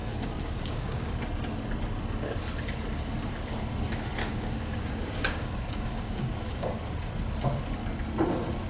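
Meeting-room ambience in a pause between speakers: a steady low hum with scattered faint clicks and small handling sounds from people at the table.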